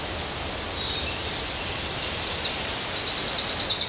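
Outdoor countryside ambience: a steady background hiss with high-pitched chirps. The chirps start about a second in and turn into a fast, evenly pulsed trill near the end.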